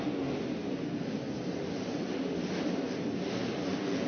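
A grid of 130cc four-stroke underbone race bikes running together while waiting to start, a steady mixed engine drone.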